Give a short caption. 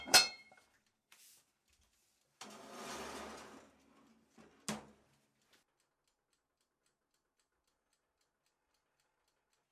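Cast-iron combo cooker being handled: separate clanks, clinks and short scrapes with quiet gaps between.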